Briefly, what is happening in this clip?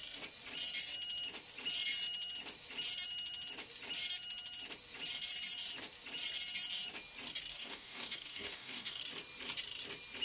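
Compuprint 3056 dot matrix printer printing its settings page.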